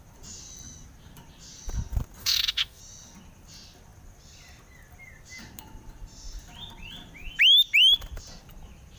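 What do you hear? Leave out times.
Caged common iora (cipoh) calling.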